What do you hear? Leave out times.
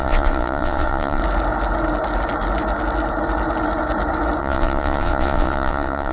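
Riding noise from a Hiboy S2 Pro electric scooter on wet pavement: a steady rush of wind and tyre hiss with a deep rumble and a constant faint hum.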